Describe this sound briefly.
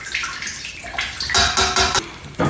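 Kitchen tap running at a stainless steel sink.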